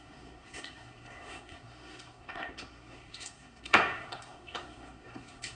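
Chopsticks clicking against ceramic bowls and dishes: a scatter of light clinks, with one louder clink a little past the middle.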